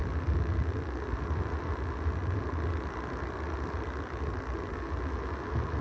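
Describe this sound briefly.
Small waves breaking and washing up on a sandy beach, with wind rumbling on the microphone.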